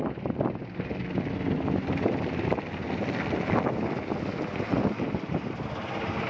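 Helicopter flying low overhead: continuous rotor and turbine engine noise with a rapid, uneven pulsing from the blades, mixed with wind buffeting the microphone.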